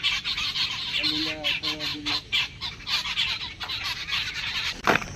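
Many birds chirping densely in the trees at dawn, with three short pitched calls from a larger bird about a second in. Two thuds of footsteps near the end.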